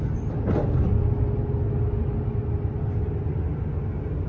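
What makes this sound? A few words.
elevator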